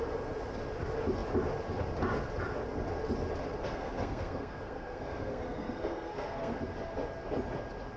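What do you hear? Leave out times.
Inside a converted ex-Tokyu electric railcar running at speed: steady running rumble with a humming note and irregular clicks of the wheels over the track.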